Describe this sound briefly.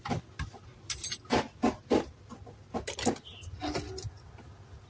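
Tweezers and small metal hand tools clicking, tapping and scraping against a fibreglass circuit board while the charred, burnt-through patch is picked clean.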